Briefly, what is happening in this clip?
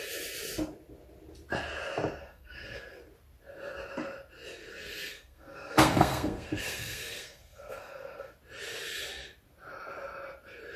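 A man breathing hard through an open mouth.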